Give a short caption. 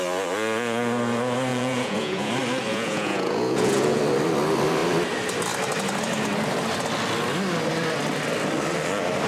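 Vintage two-stroke motocross bikes racing, their engines revving up and down hard, with several bikes often heard at once.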